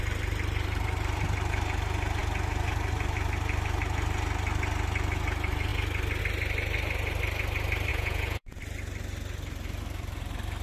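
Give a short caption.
Farm tractor's diesel engine running steadily under load as it tows a truck stuck in mud.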